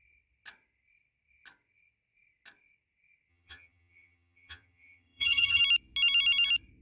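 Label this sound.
clock, phone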